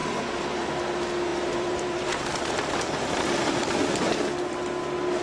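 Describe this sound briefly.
Forestry harvester working: its engine and hydraulics run with a steady hum.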